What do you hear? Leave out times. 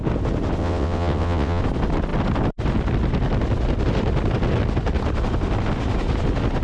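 Bell UH-1 Huey helicopter in flight, heard from inside the cabin: loud, steady turbine and rotor noise with the rapid beat of its two-blade main rotor.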